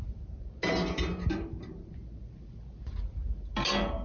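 Two sharp metallic clinks about three seconds apart, metal parts being handled or set down, the second louder and ringing on briefly.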